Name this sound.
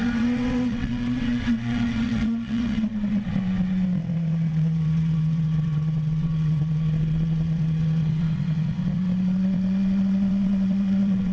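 motorcycle engine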